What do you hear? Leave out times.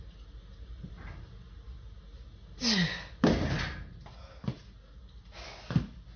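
Iron weight plates on a cable loading pin knocking and clanking as the stack is pulled up and lets down.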